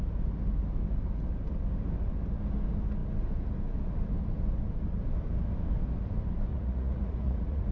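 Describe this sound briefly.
Scania S500 truck's diesel engine running under a low rumble heard from the cab, its level stepping up and down several times.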